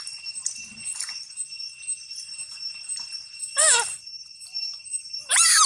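Long-tailed macaque giving two short, high-pitched screeches, about four and five and a half seconds in, over a steady high-pitched background drone.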